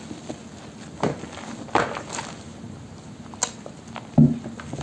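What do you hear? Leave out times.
Hands squeezing and rubbing thick soap lather from soaked soap remnants: irregular wet squishes with a fine crackle of foam.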